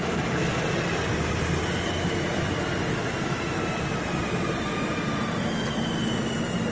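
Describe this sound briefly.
Two coupled DB Class 1440 (Alstom Coradia Continental) electric multiple units passing on the rails.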